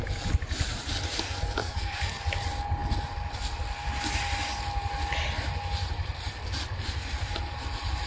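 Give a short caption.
Plastic buckets and lids being handled, giving a few light knocks and rustles. Under them runs a steady low rumble with a constant thin hum.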